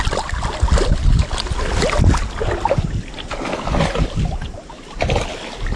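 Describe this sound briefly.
Wind buffeting the microphone in uneven gusts, with water splashing in the shallows.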